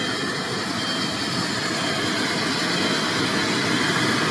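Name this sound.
steam train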